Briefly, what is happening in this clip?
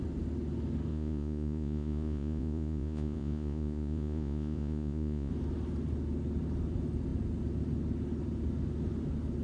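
Car interior noise while driving: a steady low rumble of engine and tyres on the road, heard from inside the cabin. A few sharp clicks stand out.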